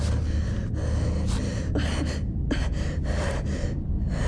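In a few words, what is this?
breathing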